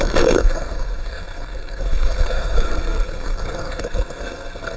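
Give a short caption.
Muffled swimming-pool water heard through a submerged action camera.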